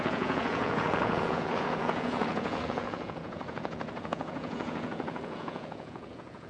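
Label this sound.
machine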